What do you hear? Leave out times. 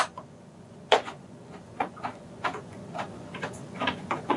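Clicks, scrapes and rattles of a Singer 7469 Confidence Quilter sewing machine's plastic housing being unscrewed and pried apart by hand with a screwdriver.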